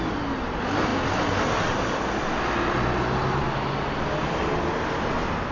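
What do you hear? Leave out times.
Steady city street traffic noise.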